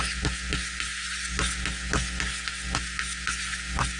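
Chalk tapping and scraping on a blackboard as characters are written: a dozen short, sharp ticks at about three a second, with a brief pause near a second in. A faint steady mains hum sits underneath.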